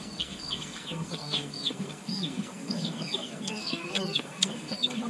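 Chickens calling in a yard: low clucks under repeated short, high, falling peeps, a few each second.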